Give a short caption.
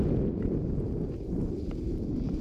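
Wind rushing over a GoPro's microphone as a snowboarder rides downhill, with the snowboard sliding on the snow.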